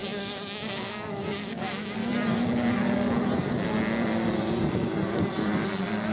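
Several off-road motorcycles racing on sand, their engines revving and running together in several wavering pitches. The sound grows louder about two seconds in as the pack comes closer.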